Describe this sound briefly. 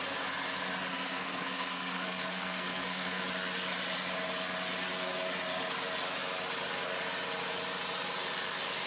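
A 3-ton reversible vibratory plate compactor running steadily, its engine and vibrating plate working over loose crushed stone gravel.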